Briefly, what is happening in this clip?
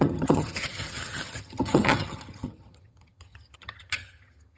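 Hands handling the parts of a jug blender: stretches of crinkling and rustling, with knocks and clicks as pieces are set down and fitted together, and short quiet gaps between.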